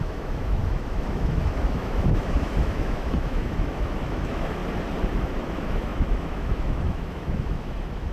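Ocean surf washing in as a steady rushing noise, with wind buffeting the microphone in low gusts.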